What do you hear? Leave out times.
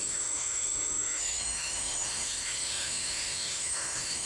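Electric angle grinder with a thin cut-off disc cutting through rusty disc-plough steel plate. It makes a high, steady whine, and the pitch rises and falls as the disc bites into the cut and eases off.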